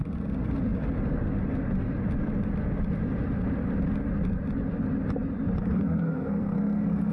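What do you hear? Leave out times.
A road vehicle's engine running while driving, with road and wind noise. Its pitch steps up and down a few times as the speed changes.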